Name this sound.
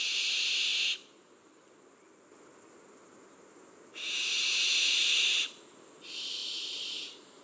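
animal call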